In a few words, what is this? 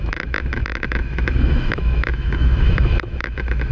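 outboard motor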